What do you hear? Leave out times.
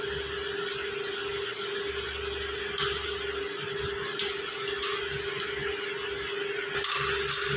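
A few short metallic clinks of hand tools on a tractor gearbox housing.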